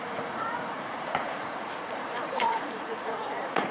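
Aerial fireworks bursting at a distance: three sharp bangs, a weak one about a third of the way in, a stronger one about two-thirds in, and the loudest near the end.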